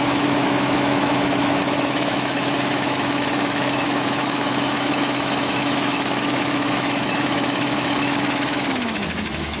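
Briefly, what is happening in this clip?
Crawler-mounted quarry rock drill running steadily.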